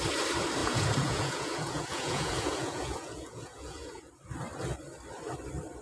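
Wind gusting on the microphone over the wash of surf, with a brief lull about four seconds in.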